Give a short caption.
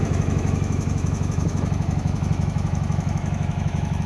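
A Cub Cadet 782 garden tractor's 18 hp Kohler Magnum twin-cylinder engine idling steadily, with an even, unchanging beat.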